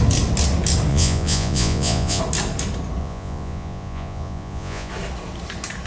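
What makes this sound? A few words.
ratchet wrench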